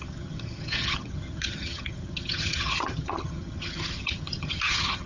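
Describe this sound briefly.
Spatula stirring a mayonnaise-dressed salad of macaroni, shredded cabbage, apple and banana in a bowl.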